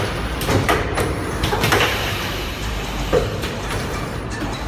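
Automatic rotary screen printing machine running: a steady low hum with a series of sharp clacks and knocks, most of them in the first two seconds.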